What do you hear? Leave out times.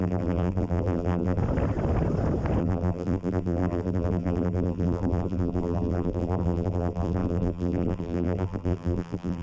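Wind buffeting an action camera's microphone on a bicycle ridden at about 26 mph: a loud, steady, fluttering rush that keeps on throughout.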